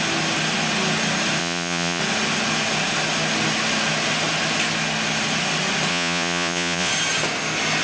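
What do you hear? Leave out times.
RazorGage RazorOptimal automated optimizing chop saw running steadily, cutting 3/4 alder lumber into parts.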